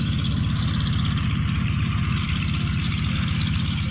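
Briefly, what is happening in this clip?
Beech 18 twin-engine airplane taxiing past, its engines running at low power with a loud, steady, pulsing beat.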